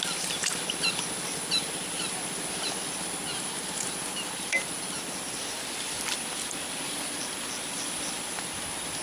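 Outdoor natural ambience: small scattered bird chirps over a steady high-pitched hiss, with a few sharp clicks, the loudest about four and a half seconds in.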